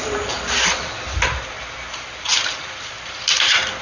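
Handling of a clear plastic phone case as it is slid out of its cardboard and plastic packaging: several short rustles and scrapes with a small click, and a quick run of them near the end.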